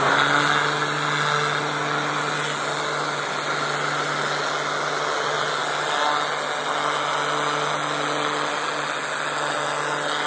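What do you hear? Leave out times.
Pressure washer starting up.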